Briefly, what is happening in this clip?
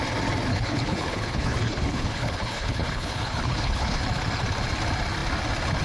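Motorcycle engine running steadily at low road speed, mixed with wind and road noise on the microphone.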